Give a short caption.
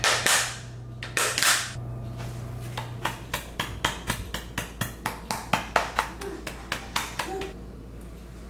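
Powdered-sugar sifter tapped over a cake to dust it.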